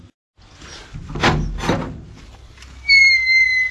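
A metal farm gate being opened: two loud thunks, then about three seconds in a high squeal that lasts about a second and falls slightly in pitch.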